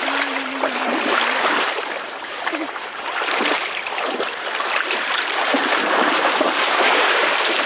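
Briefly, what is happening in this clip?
Shallow seawater swishing and splashing around legs as someone wades in, with small wavelets washing over the pebbly shallows.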